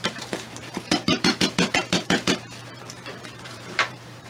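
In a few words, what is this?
plant pot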